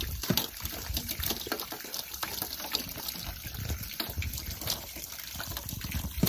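Water pouring from the spout of a sheet-metal drainpipe and splashing into a shallow muddy puddle: a steady run of water with many small splats.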